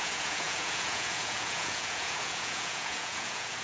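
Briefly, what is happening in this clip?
Water pouring over a two-tier rock-boulder waterfall into a swimming pool.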